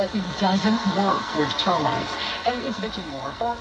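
AM broadcast speech playing from a radio receiver's loudspeaker, with a steady hiss of static underneath: the receiver is on a 40-foot long-wire antenna that is picking up a lot of noise.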